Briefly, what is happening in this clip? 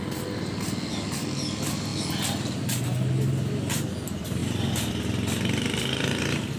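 A motorcycle engine running steadily, with sharp clicks and taps scattered through it.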